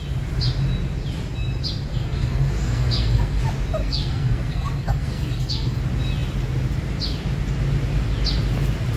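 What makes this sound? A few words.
animal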